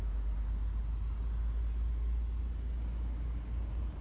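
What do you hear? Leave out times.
Wind buffeting the microphone.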